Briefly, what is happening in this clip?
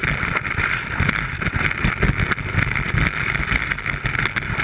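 Skis running over snow, picked up through a camera mounted on the ski: a steady, loud rumble with a hiss over it that does not let up.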